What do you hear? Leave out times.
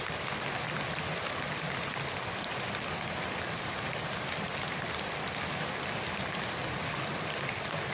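Light drizzle falling: a steady hiss dotted with many small, scattered drop ticks.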